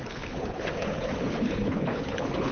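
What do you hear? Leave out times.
Twin outboard engines of a fishing boat running steadily.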